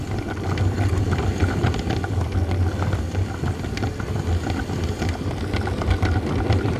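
Lego train's small electric motor and plastic wheels running along the track, heard from on board: a steady low hum under a busy rattle with many small clicks.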